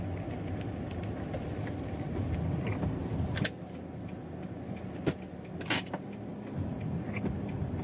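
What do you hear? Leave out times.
Inside a car's cabin while driving slowly: a steady low engine and road rumble, with scattered sharp clicks.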